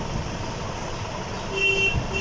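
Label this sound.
horn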